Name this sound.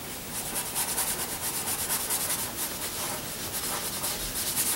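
paintbrush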